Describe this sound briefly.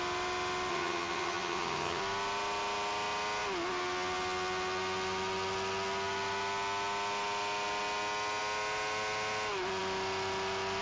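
Suzuki GSX-R inline-four engine held at high revs under acceleration, its pitch climbing slowly.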